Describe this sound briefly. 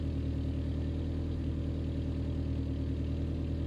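Honda Civic EG9's exhaust through a chambered muffler, idling steadily on a cold start.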